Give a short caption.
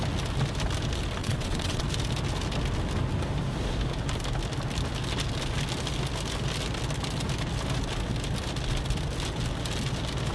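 Inside a moving car's cabin, a steady low engine and road hum.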